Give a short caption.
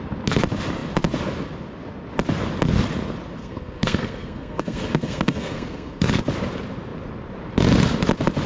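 Professional aerial fireworks display.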